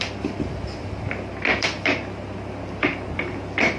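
Several sharp, irregularly spaced clicks and knocks from a newly assembled mesh office chair as its seat and armrest are pressed down and worked by hand.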